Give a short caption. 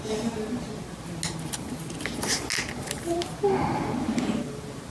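Hobby flush cutters snipping grey plastic miniature parts off the sprue: about five sharp clicks spread out one by one.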